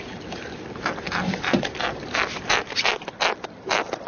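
A freshly landed triggerfish chomping its teeth, heard as a ragged run of short sharp clicks and scrapes that starts about a second in.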